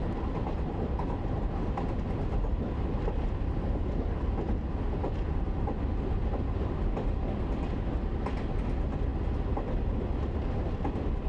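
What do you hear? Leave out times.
Interior running sound of a JR KiHa 147 diesel railcar cruising, heard from inside the passenger cabin: a steady rumble of diesel engine and wheels on rail with a faint hum. Scattered clicks of the wheels passing over rail joints.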